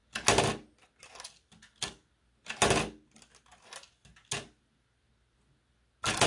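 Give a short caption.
Plastic Lego pieces of a built set clicking and clacking as the model is handled and its moving parts are worked.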